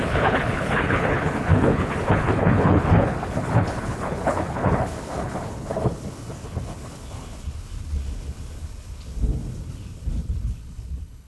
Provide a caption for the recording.
200817 Thunder, pretty close crack 4pm
Mostly dry, pretty close isolated thunder clap. Stereo EM172s.
crack, thunder, dry